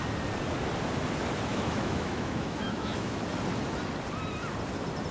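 Ocean surf washing onto a beach in a steady, unbroken wash, with a few faint short high whistles that rise and fall.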